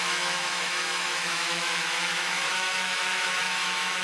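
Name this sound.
drone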